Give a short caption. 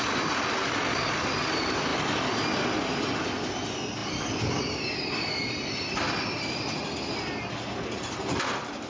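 Big Thunder Mountain Railroad's mine-train roller coaster running on its track, a steady loud rattle and rumble of the cars and wheels.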